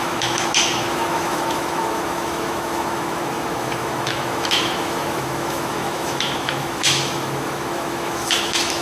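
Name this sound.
socket wrench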